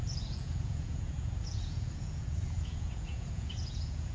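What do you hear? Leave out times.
Outdoor woodland ambience: a steady low rumble.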